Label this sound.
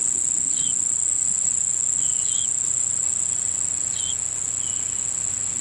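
insects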